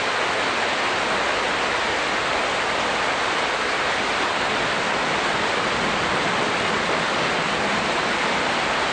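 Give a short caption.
Creek water rushing and splashing over a shallow rocky ledge: a steady, even rush that never changes.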